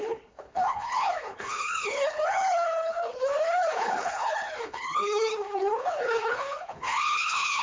rubbing fingers on waxed table
Recorded on iPhone 12 table painted with chalk paint and coated with wax
strange, noise, rub, fingers, abstract, sound, weird, freaky, squeal